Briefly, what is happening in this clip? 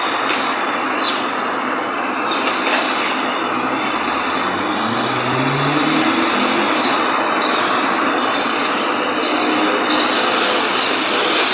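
Steady city background hum of traffic, with small birds chirping in short repeated calls throughout.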